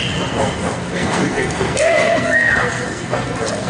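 Spectators cheering and whistling, loudest about two seconds in, over a horse's hoofbeats on the arena dirt.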